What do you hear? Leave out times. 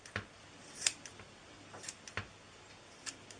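Scissors snipping chicken stomachs into strips.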